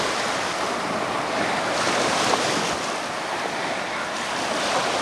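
Small waves washing and breaking on a pebbly shore, a steady rushing wash, with wind buffeting the microphone.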